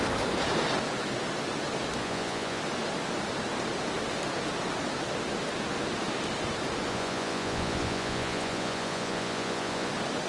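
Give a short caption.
Steady rushing of a mountain river, an even noise with no distinct events.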